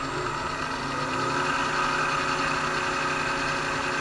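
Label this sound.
milling machine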